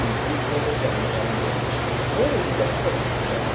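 Steady outdoor background noise with a low hum, and a few faint, short distant calls.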